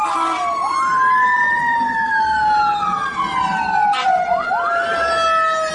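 Fire truck siren wailing, its pitch sweeping up and then slowly down twice, over a second siren tone that slides steadily lower, with traffic noise underneath.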